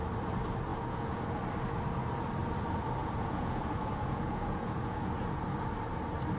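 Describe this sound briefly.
A car driving: steady engine and road noise with a constant droning hum.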